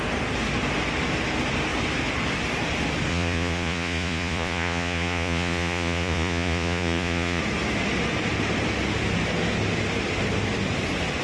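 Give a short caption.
Wagon tippler dumping a loaded railway coal wagon: coal pouring out of the upended wagon into the hopper makes a steady rushing noise.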